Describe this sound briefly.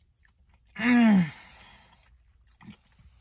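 Person eating a sandwich: faint wet chewing and mouth clicks.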